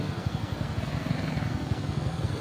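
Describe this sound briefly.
Motorcycle engines running as the bikes are pushed through a shallow, fast-flowing river ford, over the steady rush of water over rocks.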